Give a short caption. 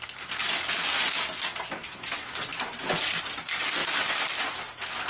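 Plastic bag and foam packing being pulled off a newly unboxed machine: irregular rustling and crinkling of plastic sheet, with a few knocks as the packing pieces and the unit are handled.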